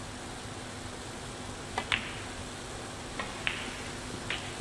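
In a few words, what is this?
snooker balls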